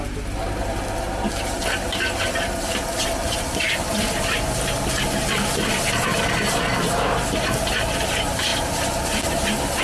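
Fried rice being stir-fried in a steel wok: a metal spatula scrapes and clanks against the wok in rapid, irregular strokes over a sizzle, starting about one and a half seconds in, with a steady low hum underneath.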